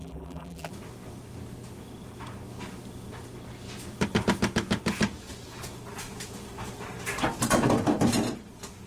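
Spoon scraping and tapping against a small bowl to get the last of a sauce out: a quick run of about ten clicks a second lasting about a second, midway through. Near the end comes a louder clatter of dishes being handled on the counter.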